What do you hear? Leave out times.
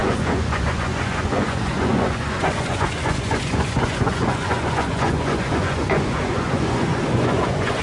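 High-pressure washer jet spraying the steel underframe and wheels of a cargo truck trailer.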